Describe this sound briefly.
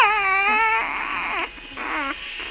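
Young Great Dane puppies whimpering and squealing: a run of high, wavering cries.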